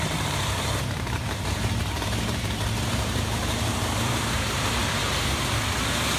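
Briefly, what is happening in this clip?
Monster truck engine running loud and revving, its pitch stepping up and down with the throttle, with several quick rising revs in the later part.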